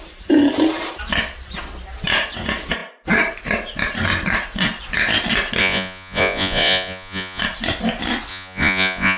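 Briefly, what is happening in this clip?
Deer calls: short pitched calls.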